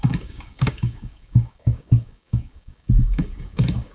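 Computer keyboard keys and mouse buttons clicking in an irregular scatter of short clicks, with a louder cluster near the end.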